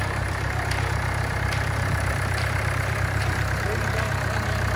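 Vintage tractor engine running slowly and steadily as the tractor pulls a parade float, a low, even engine note.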